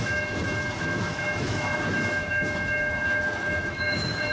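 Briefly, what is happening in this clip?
Freight cars rolling past with a steady rumble of wheels on rail. Over it, a grade-crossing signal bell rings as a constant high tone.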